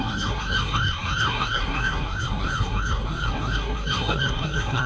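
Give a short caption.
Emergency-vehicle siren on an NHS blood service response vehicle, heard from inside the cabin.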